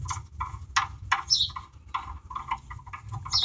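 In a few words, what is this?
bird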